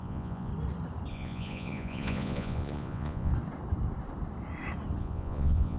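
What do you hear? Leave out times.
Insects trilling in one steady, high, unbroken drone.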